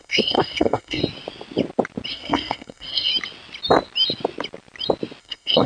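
Ospreys calling: a faint, steady run of short, high whistled chirps, about two a second, over scattered soft taps and knocks.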